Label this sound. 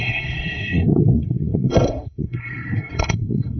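sheep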